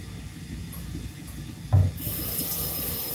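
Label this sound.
water tap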